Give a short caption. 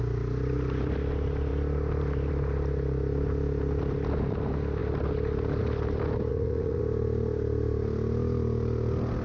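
A vehicle engine running steadily at an even speed, with rattling and scraping over the hum.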